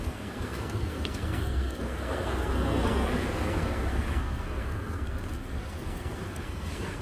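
Wind rumbling on the microphone, with a louder rushing noise that swells and fades about two and a half to three and a half seconds in.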